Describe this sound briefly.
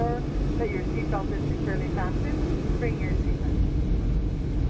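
Wind and rain noise.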